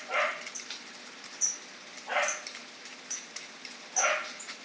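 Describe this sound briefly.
Animal calls.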